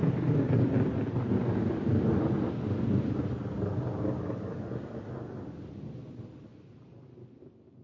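A deep, noisy rumble with no tune in it, fading out steadily over several seconds.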